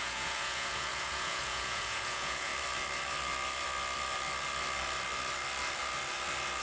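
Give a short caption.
Ryobi brushless impact driver hammering steadily under load as it drives a long screw into a wooden beam.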